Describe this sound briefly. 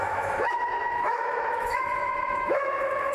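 A dog vocalising in long, high, wavering whines and yips that shift up and down in pitch.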